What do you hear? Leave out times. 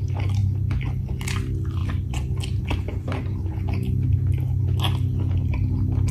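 Close-up eating sounds of a man chewing rotisserie chicken: many small wet clicks of lips and teeth as he bites and chews, over a steady low hum.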